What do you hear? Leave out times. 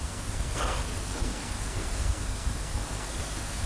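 Steady room noise in a mosque hall: an even hiss over a low rumble.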